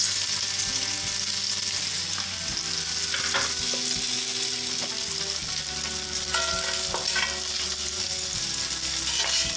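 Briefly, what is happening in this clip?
Flour-coated ribbon fish frying in a cast iron skillet over medium-high heat: a sizzle that grows louder as more pieces go into the pan, with scattered pops and crackles.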